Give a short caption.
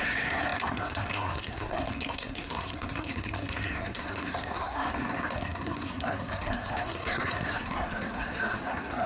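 Water trickling and dripping in a small tabletop decorative fountain, a stream of small splashes and drips over artificial rock.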